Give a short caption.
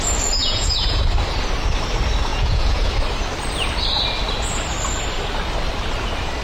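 Small birds chirping and singing in short, irregular phrases over a steady outdoor background hiss.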